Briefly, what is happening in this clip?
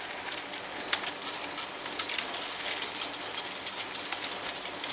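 Small vial washing machine running: glass vials clink and rattle against each other and the feed wheel in many quick ticks over a steady hiss of water spray.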